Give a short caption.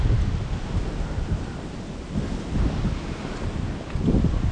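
Wind buffeting the microphone.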